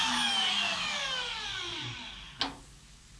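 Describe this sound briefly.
Two sharp clicks.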